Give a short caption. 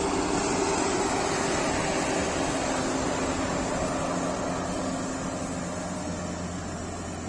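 Yanmar YH700 combine harvester running steadily as its unloading auger discharges threshed paddy through the spout.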